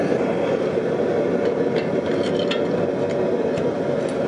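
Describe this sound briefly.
A forge burner runs with a steady rush.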